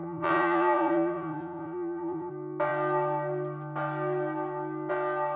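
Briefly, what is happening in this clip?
Bronze church bell swinging in its timber tower frame.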